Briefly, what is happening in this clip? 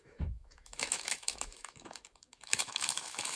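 Crinkly packaging of a small silicone brush toy being handled, a dense run of crackling and rustling.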